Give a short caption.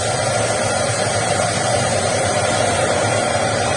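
Electric balloon pump running steadily, blowing air into a foil balloon.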